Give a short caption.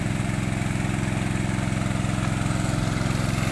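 Small Robin petrol engine running steadily, driving a high-pressure spray pump.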